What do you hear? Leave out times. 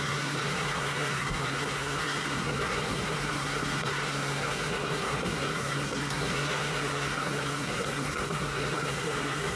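Fishing boat's engine running at a steady speed, an unchanging hum.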